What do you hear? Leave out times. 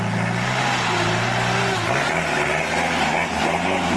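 An off-road 4x4's engine revving, its pitch climbing and falling again and again.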